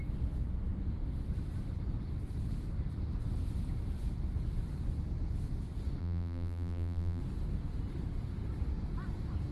Drunken Moon Lake, National Taiwan University - Sitting on the lake
At the university, Sitting on the lake, Footsteps, Bird sounds
Taipei City, Taiwan, 4 March 2016, ~16:00